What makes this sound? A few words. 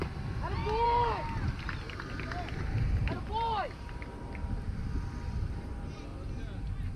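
shouting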